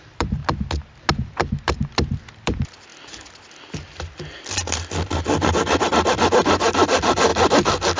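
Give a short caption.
A blade chopping into a wooden stick on a log: a run of sharp knocks.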